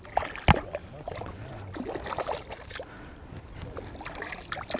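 Light splashing and trickling of shallow lake water at the shore's edge, with scattered small clicks and taps and one sharp click about three-quarters of a second in.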